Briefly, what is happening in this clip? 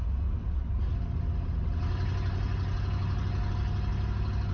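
The carbureted engine of a 1985 Ford F-250 off-road race truck running steadily as the truck is driven.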